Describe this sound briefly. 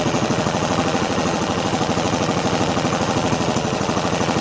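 1961 Cub Cadet Original garden tractor's single-cylinder Kohler engine idling steadily, still warming up after a cold start.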